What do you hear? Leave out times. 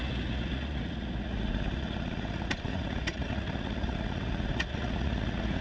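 A 1991 Yamaha Virago 750's air-cooled V-twin, converted to a single carburettor and running poorly by the owner's account, pulls steadily under way.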